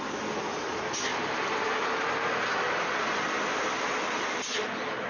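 Heavy Fuso cargo truck passing at close range: a steady rush of engine and tyre noise, broken by three short sharp clicks, the loudest shortly before the end.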